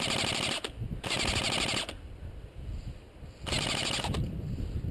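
Airsoft rifle firing full-auto bursts, a rapid even rattle of shots: two bursts of about a second, a shorter one near the end, and another starting just as it ends.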